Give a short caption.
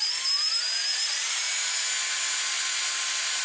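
Electric drill running with a steady whine.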